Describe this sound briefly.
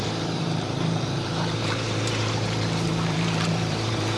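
Boat motor running steadily with an even, unchanging hum.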